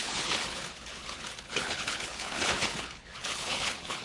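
Black plastic garbage bag crinkling and rustling as a gloved hand rummages through the clothes and sneakers inside it.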